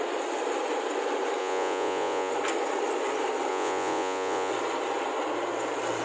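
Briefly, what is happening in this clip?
New Holland combine harvester running steadily as it crawls along on its tracks.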